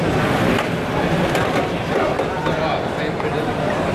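Background voices and general bustle, with a handful of sharp knocks or clicks between about one and two and a half seconds in.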